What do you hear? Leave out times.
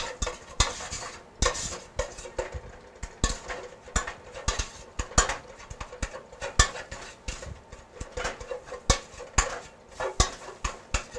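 A spoon stirring and scraping cornmeal sauteing in beef fat in a stainless steel pot, with irregular clinks and scrapes against the pot.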